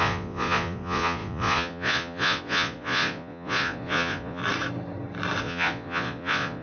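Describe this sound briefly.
Kitchen knife slicing an onion on a plastic cutting board.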